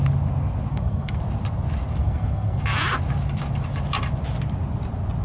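Plastic zip tie being threaded and pulled tight around wire fencing, giving a short ratcheting zip about two and a half seconds in and a briefer one a second later, with light clicks and rustling from the fence wire and dry leaves. A steady low rumble sits underneath.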